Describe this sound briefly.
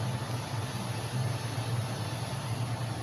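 A steady low machine hum, unchanging throughout.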